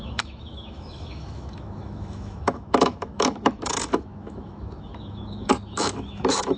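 Ratchet wrench with a deep socket loosening a battery hold-down bolt: a single click just after the start, then a run of sharp metallic clicks from about halfway through, over a low steady background hum.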